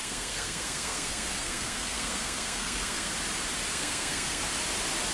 Viktoriapark, Kreuzberg, Berlin - artificial waterfall
Victoriapark, Berlin Kreuzberg. In summer an artificial waterfall originates at the foot of the monument and continues down the hillside to the intersection of Großbeerenstraße and Kreuzbergstraße.
(Sony PCM D50, DPA4060)